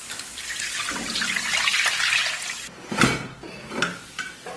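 Water running in a steady rush for about three seconds, then stopping abruptly. After it come a sharp metal clunk and a couple of lighter knocks as the lid of an aluminium pressure cooker is lifted off.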